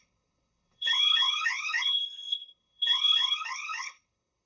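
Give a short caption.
Alarm siren of a DSC PowerSeries Pro panel sounding a fire alarm, set off by the wireless smoke detector.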